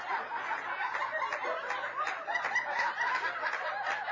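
A theater audience laughing loudly, many voices chuckling and laughing at once.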